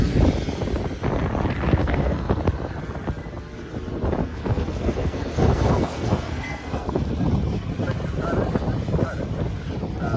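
Wind buffeting the microphone hard, with racing motorcycles passing on the track beneath it.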